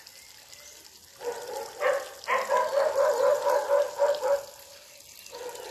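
A dog barking in a rapid run of pitched barks, loudest from about one and a half to four and a half seconds in, with faint water splashing underneath.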